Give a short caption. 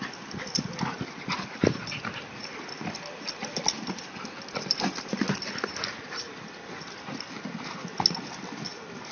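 A Doberman and a Staffordshire bull terrier play-fighting.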